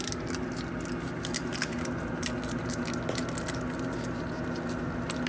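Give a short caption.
Raccoons and skunks cracking and chewing peanuts in the shell: many sharp, irregular crunches and cracks, over a steady low hum.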